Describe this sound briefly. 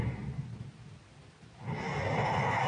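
A sleeping person breathing heavily, with a light snore in each breath.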